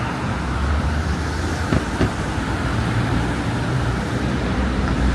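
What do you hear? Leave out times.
City street traffic: motor vehicles passing with engine hum and tyre noise.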